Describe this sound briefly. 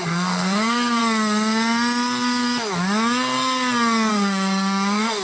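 Chainsaw ripping lengthwise through a squared log of bayur wood.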